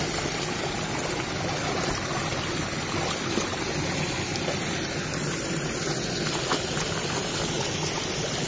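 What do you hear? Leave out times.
Shallow stream water running steadily down a narrow channel, splashing over stones.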